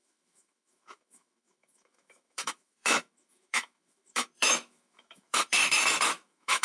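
Hand hammer striking a thin galvanized steel sheet laid along an angle iron, sharp metallic blows on its edge. After a quiet start the strikes come one at a time, then quicken into rapid runs of blows near the end.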